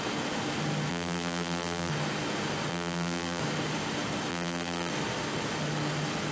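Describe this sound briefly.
Twin Scania 12-litre six-cylinder diesel engines of a fast motorboat running steadily, over a dense rushing hiss.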